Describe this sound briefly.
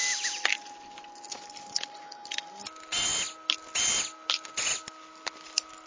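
Cordless electric ratchet spinning out the 10 mm fluid-pan bolts in a series of short bursts.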